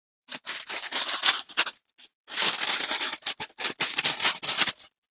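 Plastic packaging bag crinkling and rustling as a tinted motorcycle helmet visor is handled and slid out of it. It starts about half a second in, pauses briefly halfway and stops shortly before the end.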